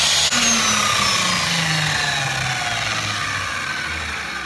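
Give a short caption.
Electric miter saw switched on.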